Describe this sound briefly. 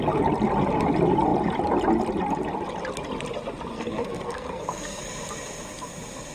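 Scuba regulator breathing recorded underwater.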